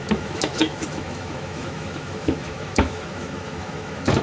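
Scattered knocks and clatters of containers and kitchen things being handled on a stainless steel counter, the sharpest about three seconds in, over a steady background hum.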